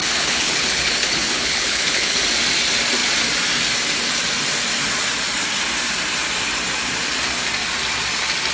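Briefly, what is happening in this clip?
Model trains running on a layout: a steady whirring, rolling noise from the wheels and motors on the track, fading slightly.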